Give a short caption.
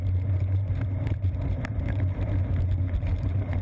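Steady, loud rumble and hiss of a bicycle rolling along a wet paved path in the rain, picked up through a seat-post-mounted GoPro Hero 2: road and tyre vibration coming through the mount.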